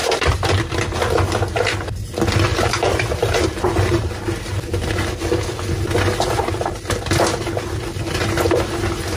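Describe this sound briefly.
Soft gym chalk blocks (magnesium carbonate) squeezed and broken apart by hand, a dense irregular run of crisp crunches and crackles as the blocks crumble into powder.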